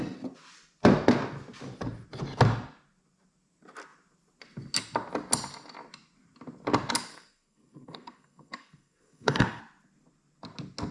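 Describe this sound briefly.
Irregular knocks and clatter of hand tools and plastic mounting parts being handled and set down on a hard plastic kayak deck, about a dozen separate thunks with short pauses between.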